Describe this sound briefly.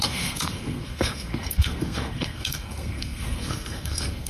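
A person chewing a mouthful of food, faint.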